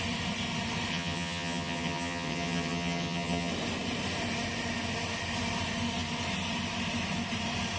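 Diesel-electric locomotive running in the middle of a loaded iron-ore train, its steady engine drone mixed with the continuous rumble of ore wagons rolling over the rails.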